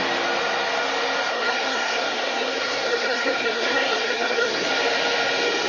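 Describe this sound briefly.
A large crowd cheering loudly and without a break after a line of a victory speech, with faint steady tones running underneath.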